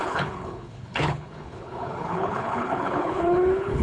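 Wind rushing over a phone microphone as the rider swings through the air. The rush dips about a second in, a sharp knock comes just after, then it builds again while a tone slowly rises in pitch.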